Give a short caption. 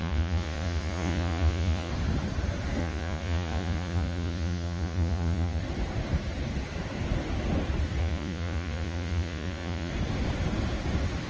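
Sea surf breaking and washing up a sandy beach.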